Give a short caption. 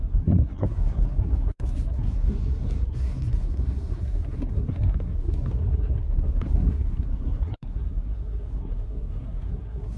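Steady low rumble of a car driving, heard from inside the car.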